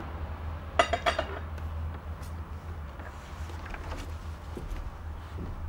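Fork clinking against a plate several times in quick succession about a second in, with a few faint clicks of cutlery after, over a steady low hum.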